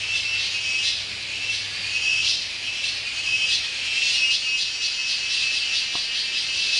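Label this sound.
animal chorus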